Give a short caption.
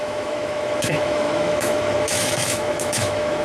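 Electrode arc welding from a Hilda inverter welder set to 100 amps: the arc crackles and sputters with irregular pops as the rod burns, over a steady tone.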